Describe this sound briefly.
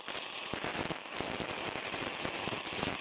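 Gasless flux-core MIG welding arc on 6 mm steel, E71T-GS wire fed from a small NB-200 Tenya inverter welder.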